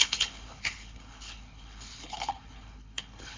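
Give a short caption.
Dishes and cutlery clinking and clattering irregularly, in repeated bursts of handling.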